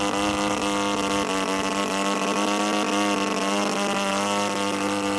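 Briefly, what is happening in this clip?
Desert Aircraft DA-50 single-cylinder two-stroke gas engine of an Extra 300L RC plane running steadily at hover throttle, its pitch rising and falling a little as the throttle is worked to hold the plane hanging on its propeller.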